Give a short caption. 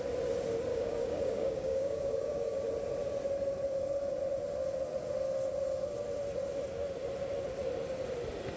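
A kambam, a tall tower of fountain fireworks with ground fountains around it, burning: a loud, steady rushing hiss with a sustained whistling tone through it.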